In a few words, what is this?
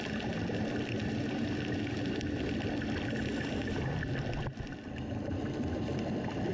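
motor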